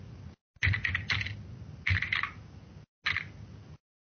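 Typing on a computer keyboard: three short runs of keystrokes about a second apart, with the sound cutting out completely between them.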